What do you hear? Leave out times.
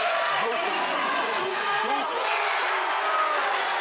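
Gym crowd of spectators talking and shouting over one another, with a basketball bouncing on the wooden court and occasional sharp thuds.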